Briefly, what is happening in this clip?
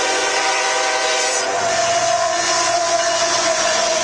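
Union Pacific AC45CCTE locomotive's air horn sounding in long blasts as it passes close by, over the rumble of the train.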